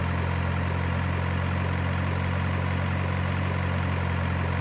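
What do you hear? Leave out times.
Heavy diesel truck engine running steadily.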